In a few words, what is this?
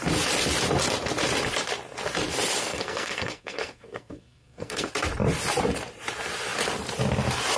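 wrapping paper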